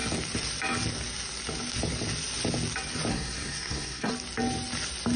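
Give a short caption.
Onions frying in a metal kadai with a steady, quiet sizzle.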